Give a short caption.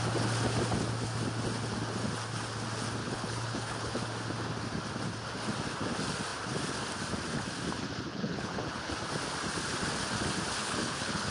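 Toyota Tacoma pickup wading through floodwater: a continuous rush and splash of muddy water thrown up along the truck's side by the tyres, with the truck's low engine hum underneath.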